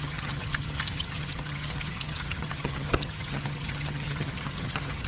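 Rain falling on an umbrella overhead: many drops strike at irregular intervals, and one heavier drop hits about three seconds in.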